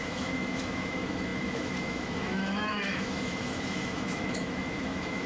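A man's short hummed 'mmm' of appreciation while eating, about halfway through, over a steady room hum with a thin high whine.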